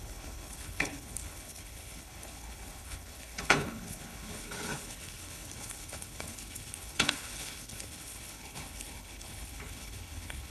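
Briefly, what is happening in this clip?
Egg omelette sizzling steadily in a nonstick frying pan.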